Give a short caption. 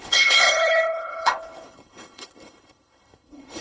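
Scattered knocks and clatter.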